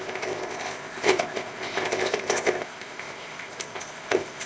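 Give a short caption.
Light clicks and clinks of small metal carburetor parts being handled and set down on a workbench, with some rustling.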